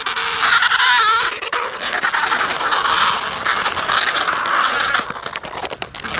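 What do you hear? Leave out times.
Adélie penguins calling in a colony: rapid, pulsing calls that waver in pitch, coming in several bouts with short pauses between.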